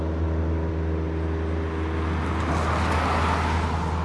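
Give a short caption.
Floatplane's propeller engine at takeoff power, a steady drone as it runs across the lake and lifts off.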